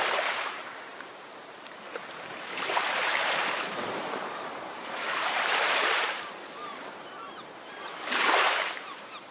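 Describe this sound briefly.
Ocean surf.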